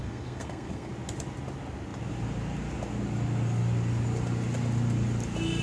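Laptop keyboard being typed on, a handful of separate keystrokes, over a steady low hum that grows louder in the middle.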